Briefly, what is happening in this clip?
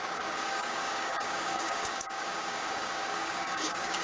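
A steady machine hum throughout, with scattered light clinks, knocks and rubbing of metal parts being handled as a gasket and cast-iron exhaust manifold are fitted onto an engine head.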